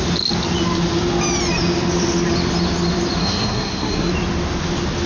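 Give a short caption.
A tabby kitten gives a few faint, high-pitched mews over a steady low hum.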